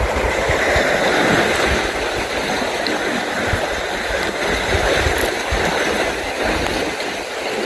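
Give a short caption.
Steady rushing of water flowing in a concrete canal at a dam outlet, with irregular wind rumble on the microphone.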